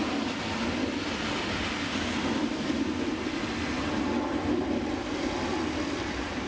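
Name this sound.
rumble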